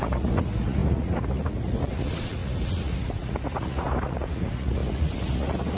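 Strong wind buffeting a camera microphone out on the open sea, over the rush of waves and water. It cuts in suddenly after silence.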